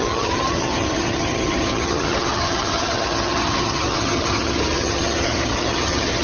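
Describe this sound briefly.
Atlas Copco portable air compressor's diesel engine, just started after an oil change, running steadily with a low, even hum.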